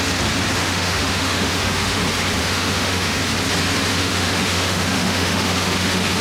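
A diesel-driven riverboat paddle wheel churning the river: a steady rush of splashing, foaming water.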